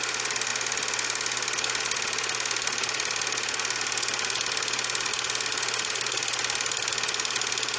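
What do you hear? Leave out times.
A steady mechanical running drone with a constant low hum, unchanging throughout.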